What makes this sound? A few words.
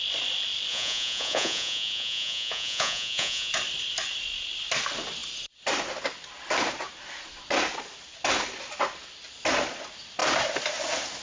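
insect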